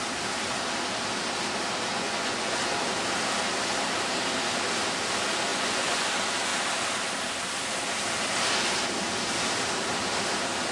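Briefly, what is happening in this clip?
Ocean surf breaking and washing up the beach: a steady rush of white water that swells and eases slightly as the waves come in.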